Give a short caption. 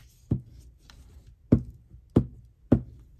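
Hands working paper and tools on a table.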